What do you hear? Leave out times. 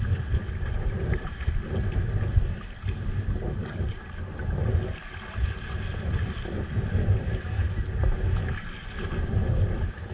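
Sea kayak under way in a strong wind: wind rumbling and buffeting on the microphone in irregular gusts, over water splashing around the hull.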